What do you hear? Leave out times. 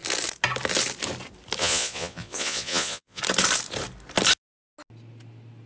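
Hands squeezing and kneading slime.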